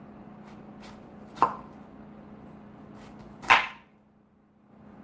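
Knife slicing through a red cabbage onto a plastic cutting board: a few separate cuts, two of them loud, one under one and a half seconds in and one near three and a half seconds in.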